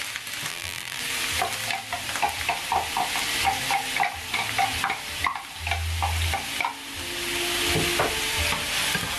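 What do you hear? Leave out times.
Freshly added chopped onion sizzling in hot oil in a large non-stick frying pan.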